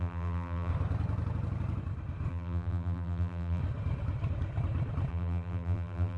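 Harley-Davidson Sportster Forty-Eight's air-cooled V-twin engine running at low revs in slow traffic, with a steady, lumpy, rapid pulsing beat.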